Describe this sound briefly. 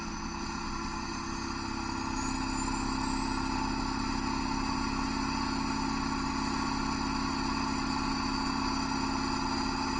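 Scania DC16.02 V8 turbo diesel running on an engine dynamometer.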